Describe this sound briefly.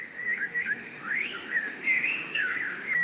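High, warbling animal calls: rapid squeaky glides that rise and fall without a break, over a steady high hiss.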